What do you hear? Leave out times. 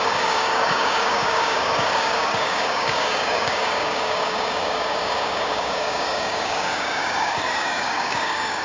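Electric hand drill running steadily with a whine, boring into the fibrous trunk of a palm tree; its pitch shifts a few times.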